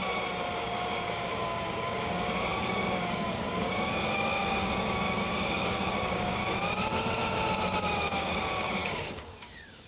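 Power drill running with a bit boring out spot welds in a car's sheet-steel floor, its motor pitch wavering under load. It winds down and stops near the end.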